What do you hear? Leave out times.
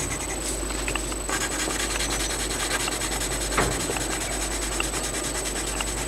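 Coloured pencil shading on paper: a faint, steady scratching as the pencil rubs back and forth.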